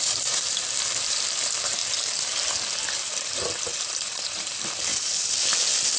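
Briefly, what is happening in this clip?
Whole fish shallow-frying in hot mustard oil in a pan: a steady sizzle with small pops.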